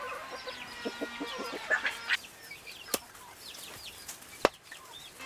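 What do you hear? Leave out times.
Chickens clucking and calling, with a few sharp knocks of a knife chopping quail on a wooden stump.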